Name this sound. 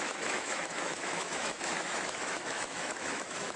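applause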